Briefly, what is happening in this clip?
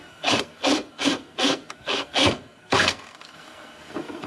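Cordless drill making a small hole through the hot tub's plastic frame.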